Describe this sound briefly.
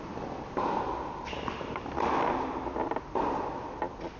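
Tennis racket striking the ball in a rally on an indoor court.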